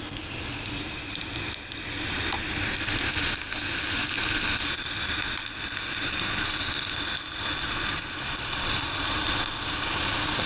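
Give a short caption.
Hot oil sizzling and crackling in a miniature pan as cut potato strips fry into french fries.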